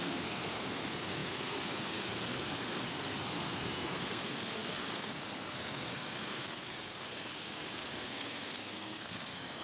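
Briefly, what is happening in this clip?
Rocky mountain stream rushing in white water over boulders: a loud, steady rush of water.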